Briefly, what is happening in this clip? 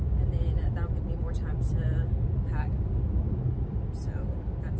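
Steady low road and engine rumble inside a moving car's cabin, under a woman talking.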